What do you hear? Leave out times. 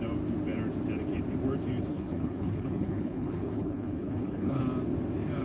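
Steady low road and engine rumble of a moving car, heard from inside the cabin, with faint talk underneath.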